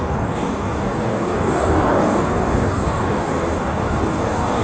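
Amtrak Capitol Corridor bilevel passenger cars rolling slowly past as the train pulls into the station, a steady rumble of wheels on the rails.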